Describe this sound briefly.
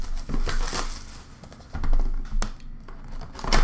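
Plastic wrapping tearing and crinkling, with irregular rubs, clicks and knocks as a metal trading-card tin is unwrapped and handled on a glass counter.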